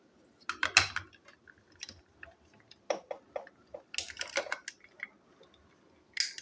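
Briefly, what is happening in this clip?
Plastic clicks and knocks from a Plarail toy train's plastic body shell being handled and pressed back onto its battery-motor chassis: irregular sharp clicks, a few louder snaps among them.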